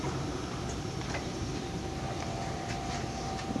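A few faint clicks from the plastic electric fly zapper being handled, with a faint steady hum through most of it.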